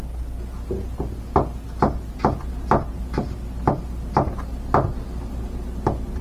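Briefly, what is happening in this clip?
Crinkle-cut knife chopping raw purple potato on a cutting board.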